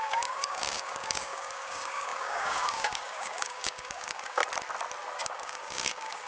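Scattered clicks and light knocks of hands handling the battery pack and plastic panels in an electric motorbike's battery compartment, over a steady outdoor hiss with a few faint chirping calls.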